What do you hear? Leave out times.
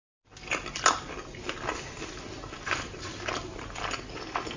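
Close-miked eating sounds: chewing and biting lamb ribs and tzatziki, with many short wet mouth clicks and a few louder sharp clicks.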